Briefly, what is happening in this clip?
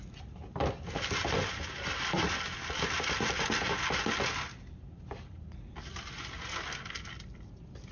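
Dry worm-bin compost crunching and rustling as a gloved hand picks through it and works it across a wire-mesh sifting screen, with scattered light clicks of bits dropping.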